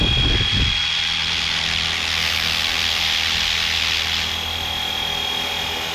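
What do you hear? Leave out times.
FlyWing FW450L V3 electric RC helicopter in flight: its motor and rotor make a steady high whine over a lower buzz.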